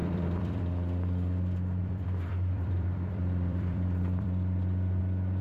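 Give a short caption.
Fiat 147 four-cylinder engine with a homemade modified exhaust, heard from inside the cabin while cruising at low revs.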